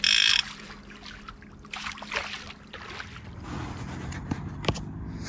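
Fishing boat on the water: a steady low hum that grows a little stronger about halfway through, with faint clicks. A short, sharp high-pitched sound comes near the start and a fainter one near the end.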